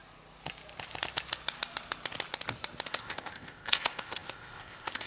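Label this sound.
paintball marker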